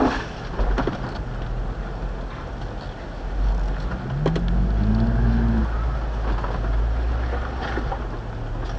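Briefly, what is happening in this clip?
Jeep engine running at low speed while crawling over rocks, a steady low rumble.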